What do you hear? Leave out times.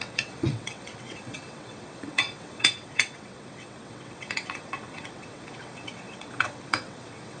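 Metal parts of a wall mount clinking and knocking as they are handled and fitted together: a dozen or so scattered sharp clicks and clanks.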